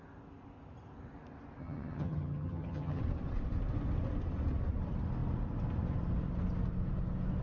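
Vehicle road and engine noise heard from inside the cab while driving, a loud low rumble that starts abruptly about two seconds in after a quieter outdoor background. A steady low hum joins it from about five and a half seconds in.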